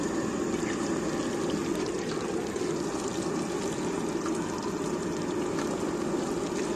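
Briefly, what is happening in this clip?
Small fritters deep-frying in a blackened iron kadai of hot oil, the oil sizzling and bubbling steadily.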